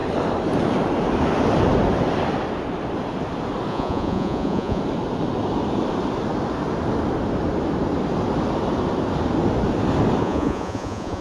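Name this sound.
ocean surf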